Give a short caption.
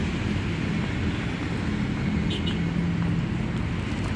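Steady road-traffic noise from passing cars and other vehicles.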